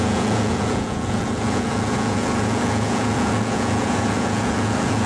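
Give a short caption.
Boat engine running steadily under way, an even drone that holds one pitch throughout, over a steady hiss.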